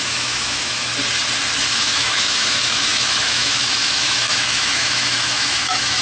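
Chicken drumsticks sizzling in oil and curry powder in a hot cast-iron skillet: a steady frying hiss that grows a little louder about one and a half seconds in, with two light clicks of metal tongs and spoon against the pan.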